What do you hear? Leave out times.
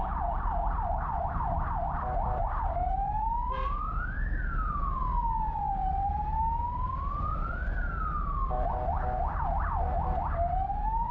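Fire truck siren heard from inside the cab.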